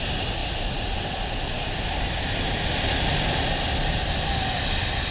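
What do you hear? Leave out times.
Gentle surf washing up on a sandy beach.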